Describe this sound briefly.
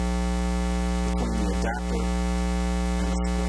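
Steady electrical mains hum, a buzz with many evenly spaced overtones and an unchanging level.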